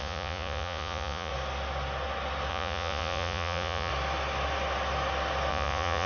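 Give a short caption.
Tractor diesel engine running steadily under load while pulling a disc plough through dry soil. It grows steadily louder as the tractor comes close.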